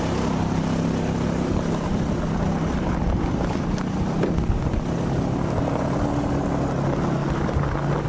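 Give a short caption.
250cc Hammerhead go-kart engine running under way, its carburettor freshly cleaned. The engine note steps up and down in pitch as the throttle changes while the kart is driven.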